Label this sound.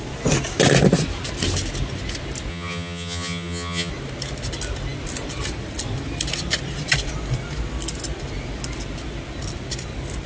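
utility knife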